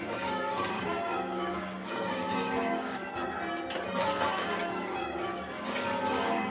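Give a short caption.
A somewhat heavy ring of church tower bells being change rung: the bells strike one after another in a continuous, rapid, even pattern. They are heard from the ringing room directly beneath them.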